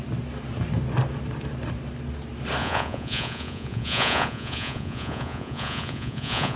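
A soapy sponge being squeezed and kneaded by hand in a sink of foamy water. After quieter sloshing at first, it gives a run of about six wet squishes from about two and a half seconds in, over a faint steady hum.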